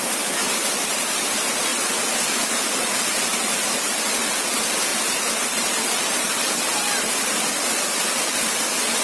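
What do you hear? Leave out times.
Steady rush of flowing water from a small river, an even noise with no breaks.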